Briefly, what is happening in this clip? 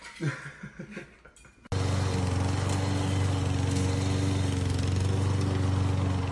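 Small clinks and clicks of a pug puppy eating from a metal bowl.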